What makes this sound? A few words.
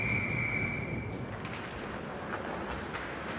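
whistle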